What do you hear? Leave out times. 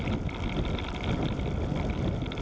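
Steady rumble of wind buffeting the microphone of an action camera on a moving road bike, with road noise from the tyres on tarmac.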